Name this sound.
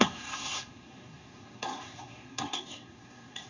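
spatula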